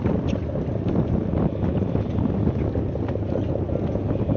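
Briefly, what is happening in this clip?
Steady wind buffeting the microphone over the wash of open-ocean water around a boat, a continuous low rumble with no single event standing out.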